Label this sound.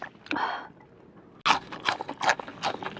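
chewing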